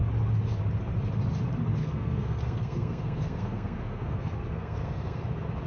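Steady low background rumble with faint scattered clicks over it.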